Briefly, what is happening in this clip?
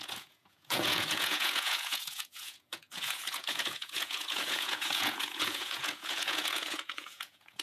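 Packing paper and plastic wrapping being crumpled and handled close to the microphone, crinkling and rustling in long spells with short pauses.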